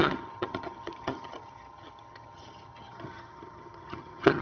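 Hard plastic knocks and clicks from handling a filament spool inside its plastic caddy while threading the filament: a quick run of them early, then one sharp knock near the end. A steady hum from the powered-on UP Mini 2 3D printer runs underneath.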